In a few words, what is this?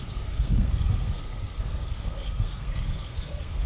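insects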